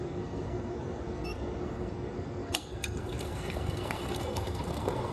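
Hot water running in a steady stream from the Fetco coffee brewer's hot-water spout into a stainless steel pitcher as it fills.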